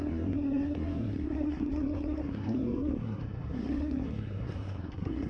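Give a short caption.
Enduro motorcycle engine running under load on a rough dirt trail, the throttle opened and closed again and again as the revs rise and fall.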